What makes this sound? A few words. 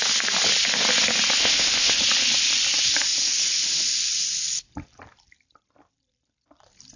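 sparkling water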